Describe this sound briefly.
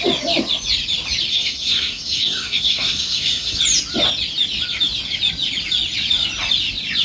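A brood of chicks peeping without pause: many short, high-pitched, falling cheeps overlapping one another.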